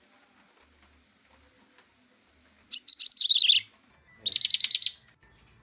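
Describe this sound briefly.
Prenjak tebu (a prinia) calling, a looped lure recording: each call is a high swooping note that runs straight into a fast buzzy trill.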